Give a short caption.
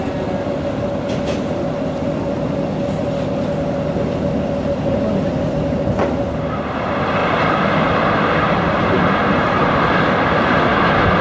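Steady mechanical drone of a river passenger ship's engine and hull noise.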